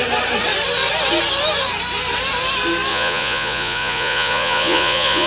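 Several nitro RC buggy engines buzzing at high revs, their pitches rising and falling together as the cars accelerate and brake around the track.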